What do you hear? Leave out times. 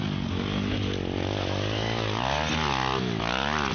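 Pit bike engine revved hard and eased off over and over as it is ridden around a dirt track.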